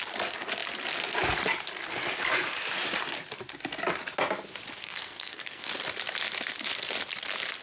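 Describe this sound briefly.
Clear plastic bag crinkling and rustling as a handheld vacuum is slid out of its cardboard box and unwrapped, with a few sharp knocks of plastic and cardboard.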